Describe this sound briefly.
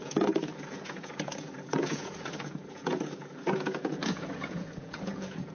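Plastic drink bottles crackling and knocking as they are handled and fed one after another into a reverse vending machine, with a steady machine hum underneath.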